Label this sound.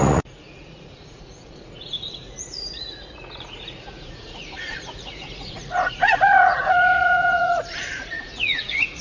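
rooster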